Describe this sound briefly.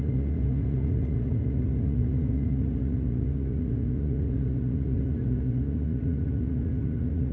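Jet airliner engines at takeoff thrust, heard from inside the cabin.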